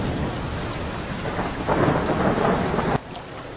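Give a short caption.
Steady rain with rolls of thunder.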